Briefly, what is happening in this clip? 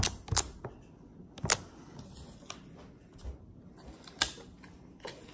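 Hands working over cased phones and a screen-protector kit.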